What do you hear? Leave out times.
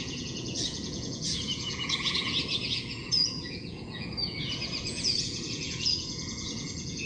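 Frogs croaking in a pond with songbirds singing over them.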